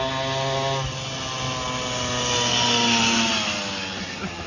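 Small motorbike engine running steadily. Its pitch dips slightly about a second in and slides down again later, while a hiss swells in the middle, and the sound eases off near the end.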